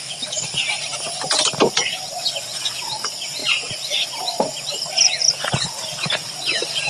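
Birds chirping with a steady insect drone, broken by a few short sharp clicks, the loudest about two seconds in.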